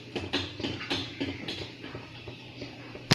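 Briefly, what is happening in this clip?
A plastic spoon stirring flattened rice (aval) flakes in a nonstick pan: faint scraping.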